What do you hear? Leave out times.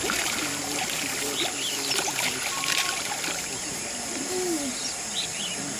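River water lapping and lightly splashing around a wallowing greater one-horned rhinoceros, over a steady high-pitched drone of insects.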